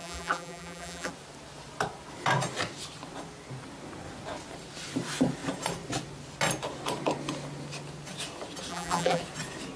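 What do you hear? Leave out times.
Screwdriver turning slotted screws into the metal plates on an antique wooden plane: irregular clicks and short scrapes of the steel tip in the screw slots.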